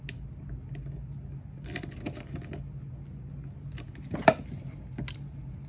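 Small clicks and rustles of hands handling and pressing down plastic LED modules and their thin wires on a desk, with one sharp louder click about four and a half seconds in. A steady low hum runs underneath.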